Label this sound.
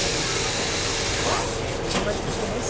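bus air hiss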